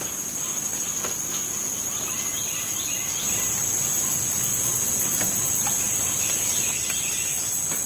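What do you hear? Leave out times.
Steady high-pitched chorus of trilling insects.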